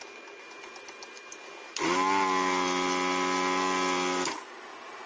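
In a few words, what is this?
desoldering pump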